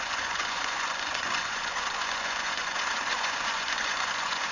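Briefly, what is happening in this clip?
A toy train's motor and wheels running along sectional track, heard close up from on board.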